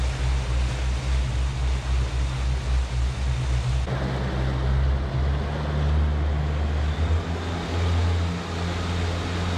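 Fishing boat's engine running steadily under way, with a low hum beneath a rush of wind and water that gets noisier about three and a half seconds in.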